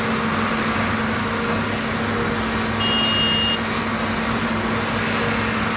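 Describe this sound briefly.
Shantui-built Matador ME315 crawler excavator's diesel engine running under load with a steady low drone, while soil drops from the bucket into a dump truck's steel bed with occasional knocks.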